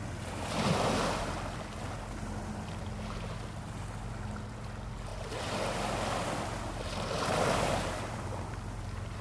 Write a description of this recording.
The beach here faces open sea. Bu the waves bring in all the leftovers the city of Istanbul couldn digest. The peaceful sound of a beach plastered with old floor tiles and irrecognizable plastic fragments of the worlds daily diet.